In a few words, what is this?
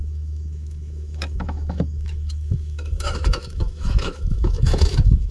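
spatula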